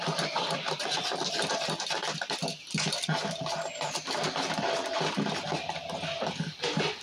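A hand beating thin jalebi batter in a steel bowl, stirred round in one direction: a rapid, irregular run of wet slapping and scraping strokes.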